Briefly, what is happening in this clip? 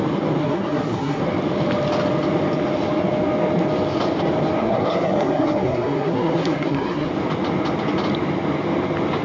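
Class 357 Electrostar electric train running along the line, heard from inside the carriage: a steady low rumble of wheels on rails.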